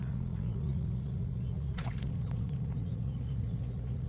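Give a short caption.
A steady low engine drone, with scattered small clicks and drips of a wet net and fish being handled over a basin of water.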